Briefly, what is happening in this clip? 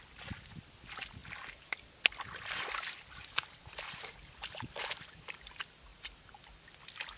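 Hands splashing and sloshing in shallow muddy water while picking snails by hand, with scattered small clicks and knocks. A few brief louder splashes stand out.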